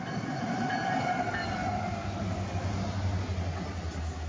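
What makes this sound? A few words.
freight train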